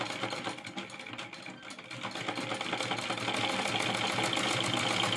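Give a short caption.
Domestic sewing machine running in steady fast stitching as lace trim is sewn onto net fabric.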